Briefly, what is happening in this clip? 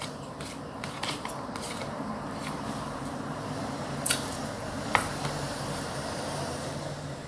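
Close-up eating sounds: chewing food, with a few sharp clicks of a metal spoon against a plastic container, over a steady low hum.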